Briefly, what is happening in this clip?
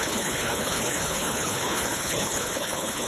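Ocean surf washing on a shore.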